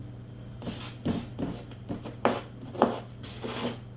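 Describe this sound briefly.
Craft supplies being handled and moved.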